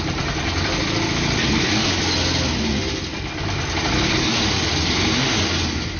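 Honda motorcycle engine running with the bike standing still, swelling louder twice as it is revved, about one and four seconds in.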